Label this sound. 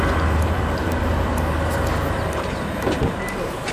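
car door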